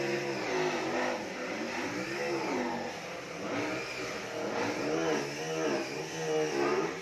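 An engine revving up and down, its pitch rising and falling several times.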